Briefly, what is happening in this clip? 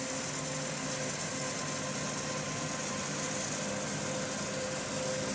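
John Deere 9996 cotton picker running as it picks cotton: a steady engine and machinery drone with a held whine and a high hiss.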